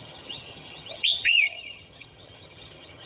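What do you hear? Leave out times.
Caged red-whiskered bulbul calling.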